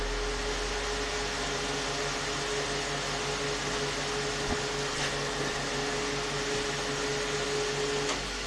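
Newly installed Broan 655 bathroom heater and exhaust fan unit running: a steady motor hum with a whine over it. The whine stops near the end, leaving the low hum for a moment.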